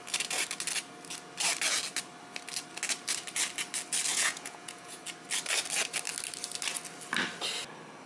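Thin plastic protective film crinkling and crackling in gloved hands as it is pulled from a roll and wrapped around a knife blade, in quick irregular bursts that ease off near the end.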